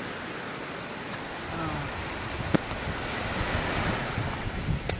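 Shallow surf washing over a sandy beach, swelling and easing, with wind rumbling on the microphone. A single sharp click about halfway through.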